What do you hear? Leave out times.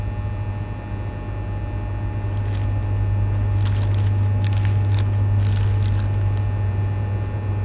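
Loud, steady low electrical hum of shop refrigerators and strip lighting, with a thin whine of higher tones above it. A few brief clicks and rustles break through it.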